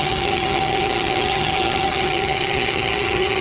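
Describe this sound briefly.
Table-mounted router running at full speed with a loud, steady whine, its straight bit jointing the edge of a board fed along the fence.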